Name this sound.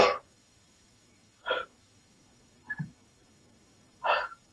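breathing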